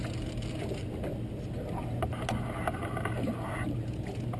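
Suzuki 250 outboard motor running at idle, a steady low hum, with one sharp click about halfway through.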